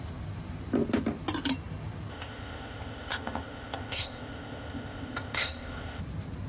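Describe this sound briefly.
Metal stovetop percolator being taken apart, its lid, stem and basket clinking as they are lifted out and set down.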